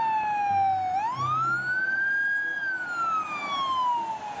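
Emergency vehicle siren in wail mode: a single wailing tone falls slowly, sweeps up about a second in, holds briefly at the top, then falls slowly again.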